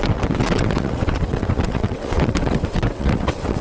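Wind buffeting the microphone from a moving passenger train, over a steady low rumble with frequent irregular knocks.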